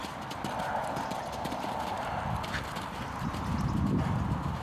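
Hoofbeats of a horse cantering on a sand arena surface.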